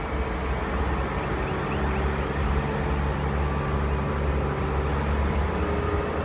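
Diesel engine of a 6Dg shunting locomotive running steadily with its work train. A thin, high steady whine joins about three seconds in.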